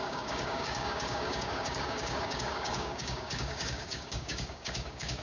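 Freshly rebuilt four-cylinder gasoline engine of a 1958 Ford 821 tractor running at idle on its first test run, valve cover off, with a rapid, regular sharp ticking over the engine note.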